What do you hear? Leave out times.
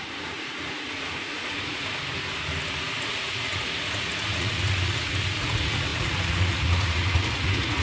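OO gauge model of the British Rail Advanced Passenger Train running round the layout.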